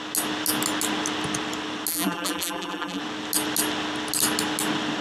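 Sharp, irregular clicks of a computer mouse and keyboard, coming singly and in small clusters, over a faint steady hum.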